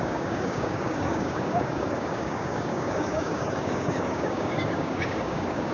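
Floodwater rushing down a street, a steady, even roar of moving water.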